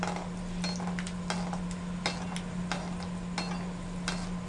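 Peanuts frying in oil in a kadai, stirred with a spatula: a light sizzle with irregular clicks and scrapes of the spatula and nuts against the pan, over a steady low hum. The nuts are being fried on a low flame until crisp.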